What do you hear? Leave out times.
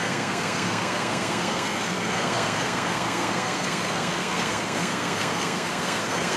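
Steady loud rushing background noise.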